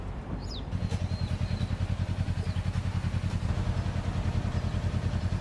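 A vehicle engine idling with a low, rapid, even throb that starts about a second in, with a few bird chirps above it.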